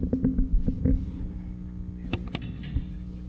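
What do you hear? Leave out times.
Handling noise from a handheld microphone being set into its stand.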